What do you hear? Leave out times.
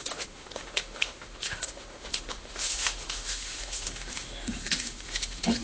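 Close-miked eating: a person chewing soft fried kachori soaked in potato curry, with many short wet smacks and mouth clicks. Fingers squish in the curry as pieces are dipped.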